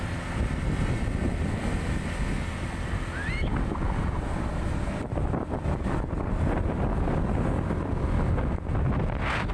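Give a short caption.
Wind buffeting the microphone of a riding motorcyclist, over the steady running of the motorbike's engine and road noise.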